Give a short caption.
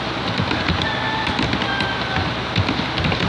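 Typing on a computer keyboard: quick bursts of keystrokes broken by short pauses, with some keys struck harder than others.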